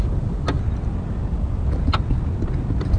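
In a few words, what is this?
socket wrench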